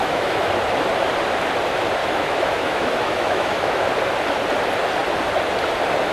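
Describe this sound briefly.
Rushing creek: a steady, even rush of flowing water.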